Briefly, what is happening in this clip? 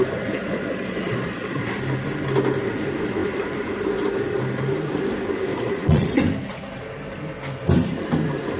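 Desktop bottle filling, capping and labeling line running: a steady motor and conveyor hum with a few thin steady tones.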